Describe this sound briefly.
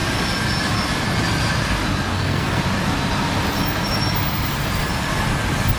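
City street traffic running by.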